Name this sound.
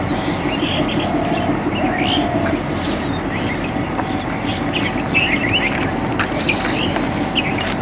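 birds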